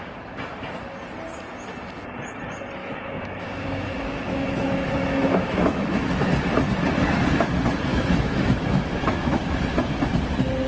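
Siemens ER 20 (class 223) diesel-electric locomotive hauling a train of passenger coaches, growing louder as it draws near and passes. Its coaches' wheels then clatter over the rail joints and points.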